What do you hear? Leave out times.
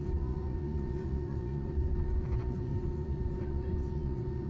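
Steady low rumble and hum inside the cabin of an Airbus A320neo as it arrives at the gate, with a few steady droning tones over the rumble.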